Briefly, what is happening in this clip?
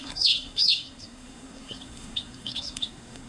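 Day-old chicks peeping.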